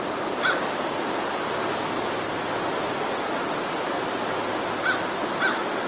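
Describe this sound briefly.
Steady rush of a fast-flowing river running over shallow rapids. A bird gives short calls.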